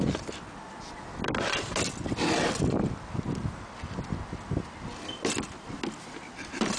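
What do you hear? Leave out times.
Sharp wooden knocks and clicks as an antique rosewood jewellery box and its drawer are handled.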